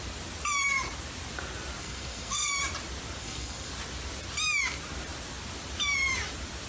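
Munchkin kitten meowing four times: short, high-pitched mews, each dropping in pitch at its end.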